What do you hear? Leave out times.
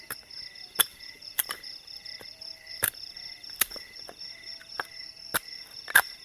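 Steady night chorus of insects.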